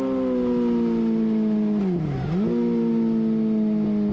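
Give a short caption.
2008 Yamaha R6 inline-four running through an Akrapovic full race exhaust under way.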